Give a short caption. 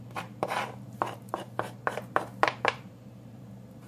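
Wooden spoon knocking and scraping diced tomatoes off a plastic cutting board into a frying pan and spreading them over the omelette.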